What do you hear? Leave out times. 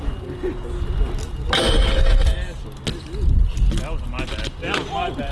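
Voices calling out over a steady low rumble, with BMX bikes rolling on concrete.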